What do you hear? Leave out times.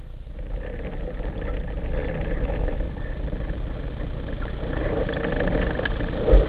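Underwater sound as heard by a camera in its waterproof housing.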